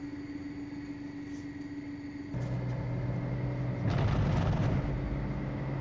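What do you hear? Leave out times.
Inside a moving car: steady engine and road noise with a constant hum.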